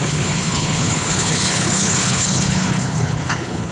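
A road vehicle passing: steady tyre and engine noise that swells to its loudest about halfway through and then fades.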